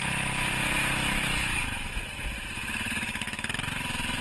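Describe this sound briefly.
Dirt bike engine heard up close from the rider's helmet.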